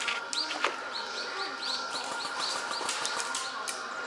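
A small bird calling a quick run of about ten arched, high chirps, some six a second, with a few sharp clicks at the start and near the end.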